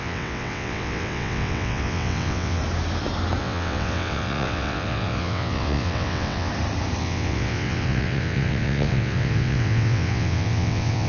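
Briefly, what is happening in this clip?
Wet outdoor ambience in the rain.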